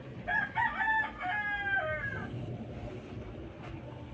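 A rooster crowing once: a single cock-a-doodle-doo of about two seconds in several linked notes, ending on a long falling note.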